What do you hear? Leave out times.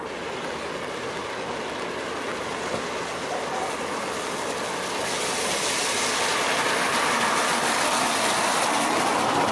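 A passing road vehicle.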